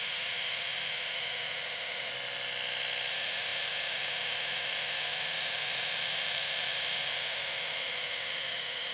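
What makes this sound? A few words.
electric toothbrush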